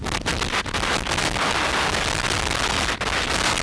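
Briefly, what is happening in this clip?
Wind buffeting the microphone of a camera riding on a wheeled dog-racing cart moving at speed, with the cart's rolling noise underneath.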